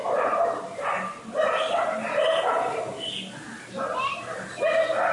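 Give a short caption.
Short, pitched calls and voices in the background, coming and going throughout. The brush dabbing on paper does not stand out.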